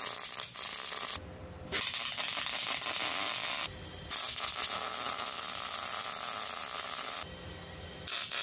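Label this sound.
welder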